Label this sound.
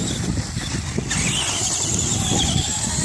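RC truck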